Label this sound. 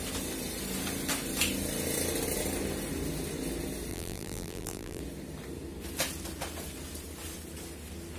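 traffic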